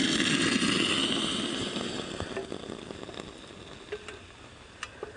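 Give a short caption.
A metal clink as the hot, blackened charcoal-making tin is handled on its wire hook.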